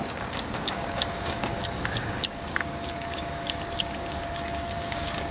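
Raccoon chewing and cracking acorns: scattered small crunches and clicks, over a steady thin hum.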